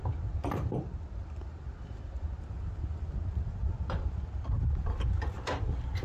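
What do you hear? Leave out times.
Irregular metallic clinks and knocks of steel hitch pins, clips, chain and lift arms being handled and fitted on a garden tractor's three-point hitch.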